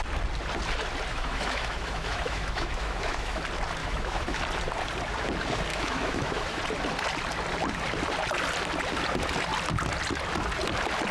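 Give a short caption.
Wind rumbling on the microphone over water lapping around a kayak, with splashes from a hooked fish thrashing at the surface.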